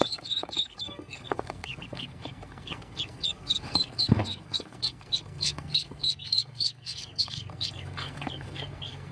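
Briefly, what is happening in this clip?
Ducklings peeping.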